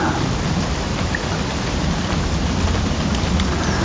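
Light rain falling on the river surface and the boat: a faint, even hiss with a few scattered drop ticks.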